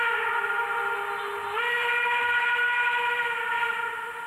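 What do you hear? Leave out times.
Model steam locomotive sound: irregular short bursts of steam hiss.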